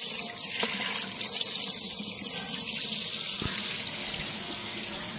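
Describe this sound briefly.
Tap water running steadily into a sink, a continuous splashing hiss.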